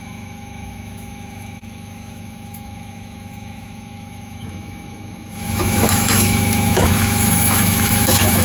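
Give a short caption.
Onions, tomatoes and other vegetables frying in hot oil in a stainless steel pan: a steady sizzle that drops away and returns several times, with occasional light clicks against the pan.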